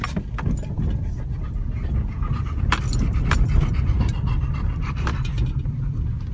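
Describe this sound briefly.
A car driving slowly along a rough dirt track: a steady low rumble of the engine and the tyres on the dirt, with frequent loose clicks and rattles as it jolts over the ruts.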